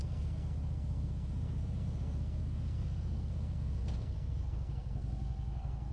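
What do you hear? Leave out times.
A Harley-Davidson Ultra Limited's V-twin engine running steadily, with the bike under way.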